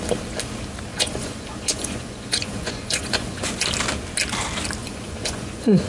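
Close, quiet chewing of a crispy fried chicken sandwich, with many small crunches and clicks. About five and a half seconds in comes one brief, louder sound that falls in pitch.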